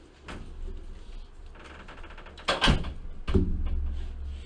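A few light clicks, a brief fluttering rattle, then a loud knock about three seconds in and a heavier thump just after, trailing off into a low rumble.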